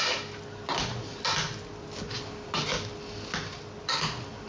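Metal potato masher working through mashed potato in a nonstick pot, clacking against the pot about seven times at an uneven pace.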